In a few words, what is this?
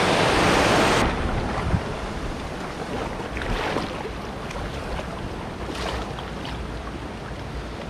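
stream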